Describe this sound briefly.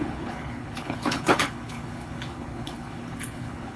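Eating utensils clicking and tapping against a bowl of noodle soup: about eight scattered light clicks.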